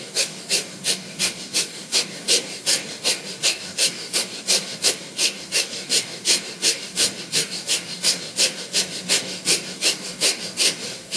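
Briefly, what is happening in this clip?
Kapalabhati breathing.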